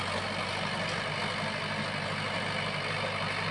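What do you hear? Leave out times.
Swaraj tractor's diesel engine running steadily under load, driving a Shaktiman rotavator whose blades churn the soil.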